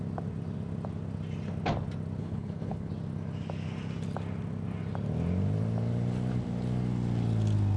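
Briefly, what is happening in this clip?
Taxi's engine idling.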